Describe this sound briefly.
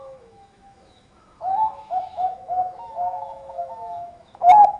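Zebra dove (Bangkok perkutut) cooing.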